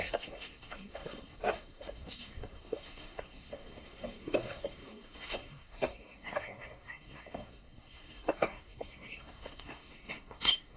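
Steady high-pitched trilling of crickets, with a few light knocks and clicks from the tiller's gearbox parts being handled; the sharpest knock comes near the end.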